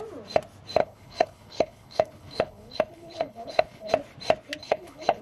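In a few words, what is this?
hand pump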